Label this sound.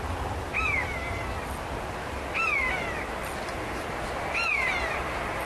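common buzzard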